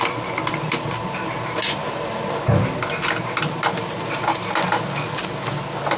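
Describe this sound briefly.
Irregular sharp clicks and taps of a screwdriver working the screws on the side frame of an HP LaserJet Pro M278-M283 printer, metal and plastic parts clicking as the tip seats and turns.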